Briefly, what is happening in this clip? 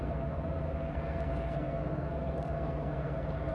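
EMD diesel locomotive running steadily in the distance as the train approaches: a low engine drone with a steady higher whine over it, growing slightly louder.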